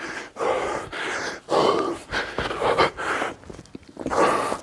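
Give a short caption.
A man breathing hard from exertion.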